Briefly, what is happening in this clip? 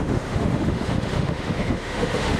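Engine and road noise of a moving vehicle, with wind on the microphone.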